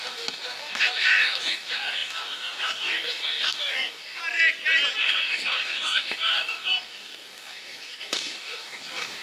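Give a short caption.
Voices shouting and calling across a football pitch during play.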